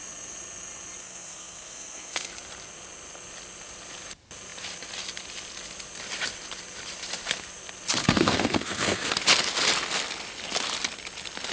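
Leaves and undergrowth rustling and crackling as a person pushes through jungle vegetation. It is sparse at first and loudest from about eight seconds in, over a steady high hiss.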